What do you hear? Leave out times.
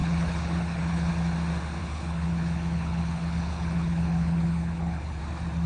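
Large engine running steadily, a constant low drone with a hum.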